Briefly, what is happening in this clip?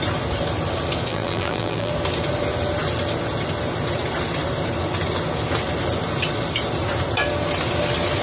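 Ribeye steak sizzling steadily in a very hot pan as it sears.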